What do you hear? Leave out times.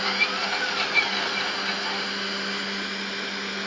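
The 500-watt spindle of a Lunyee 3018 Ultra desktop CNC router running with a steady hum, its V-bit engraving into a thin metal disc taped to the bed.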